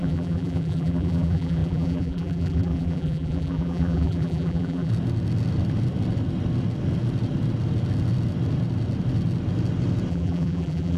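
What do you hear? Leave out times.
Jet airliner's engines running steadily at takeoff power, heard from inside the cabin. A loud, even rumble that holds level.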